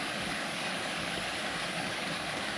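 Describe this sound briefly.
Small waterfall cascading down stepped rocks: a steady, even rush of falling water.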